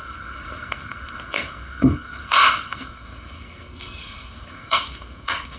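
Plastic housing parts of a Porter Cable cordless impact driver being handled and fitted together: a few separate sharp clicks and knocks, the loudest a clatter about two and a half seconds in.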